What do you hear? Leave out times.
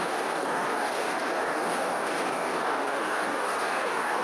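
Steady rush of moving water, lapping and splashing.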